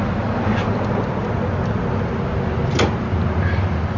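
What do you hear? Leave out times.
Hand work in a car's engine bay: a few sharp clicks.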